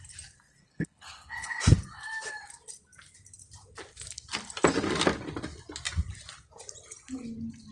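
A rooster crowing once in the background, a single call lasting about a second, over small clicks and rustles of hands working thin wires onto battery terminals, with a sharp knock about one and a half seconds in.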